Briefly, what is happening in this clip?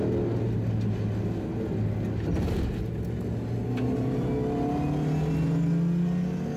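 Mazda Miata's four-cylinder engine heard from inside the cabin, driven hard on track.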